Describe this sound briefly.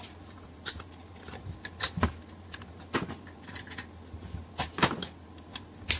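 Hand tools clicking and knocking against the metal pistons and crankcase of an air compressor as it is taken apart by hand: irregular sharp clinks and taps, sometimes in quick clusters.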